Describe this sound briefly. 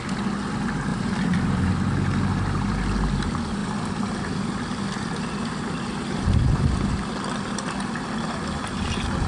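Water in a whirlpool rushing steadily down a drain hole, with a low hum underneath and a few knocks and splashes as objects drop in.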